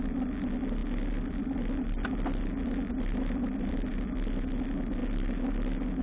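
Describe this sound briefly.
Loud, steady rumbling riding noise from a moving bicycle, wind and road noise on the camera's microphone.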